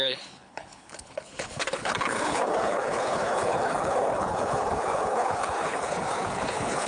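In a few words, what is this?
skateboard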